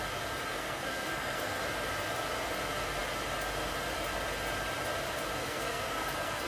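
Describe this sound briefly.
Steady whir of a pet grooming dryer running.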